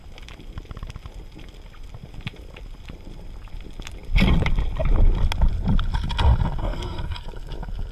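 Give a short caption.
Muffled underwater sound picked up through a camera's waterproof housing.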